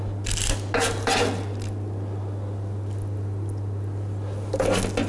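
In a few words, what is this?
spoon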